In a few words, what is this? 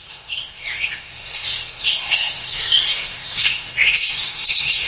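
bird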